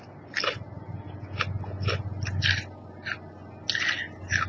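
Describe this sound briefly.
Person chewing crunchy chips: an irregular run of crisp crunches spaced through the chewing.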